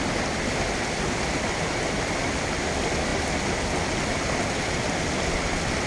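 Steady rushing of running water, an even hiss with no breaks.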